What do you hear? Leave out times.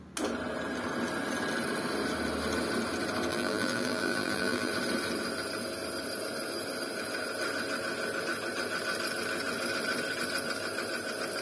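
Drill press running, its twist drill cutting into a welded aluminium boss on a crankcase, a steady motor hum with cutting noise.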